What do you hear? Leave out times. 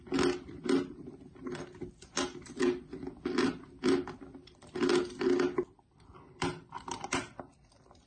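A person chewing a dry, crumbly block of chalk.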